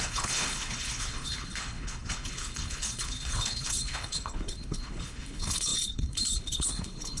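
A dog running and playing with a toy: quick clicks and scuffles of claws on a wooden floor, with a cluster of sharp metallic jingles, most likely her collar tags, a little after five seconds in, the loudest moment.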